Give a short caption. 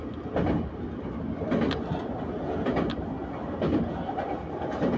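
Diesel local railcar running along the line, heard from inside the cabin: steady running noise with repeated clicks of the wheels over rail joints.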